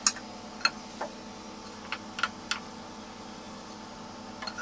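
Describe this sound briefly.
Light clicks and taps of a nylon spatula against a nonstick frying pan as a slice of bread is pressed and shifted while it warms, scattered irregularly over a faint steady hum.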